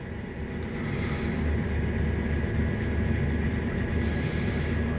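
Steady low machine hum inside a tractor cab, with a faint steady high whine over it.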